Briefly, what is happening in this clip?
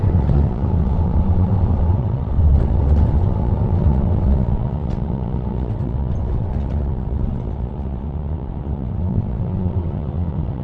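Interior sound of a Mercedes-Benz Citaro C2 LE city bus heard from the rear seats: the diesel engine pulling with its low hum shifting in pitch, over road and tyre noise.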